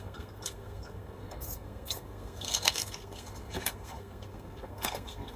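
Crispy deep-fried pork skin crunching as it is bitten and chewed close to the microphone: scattered sharp crunches, with a cluster about two and a half seconds in.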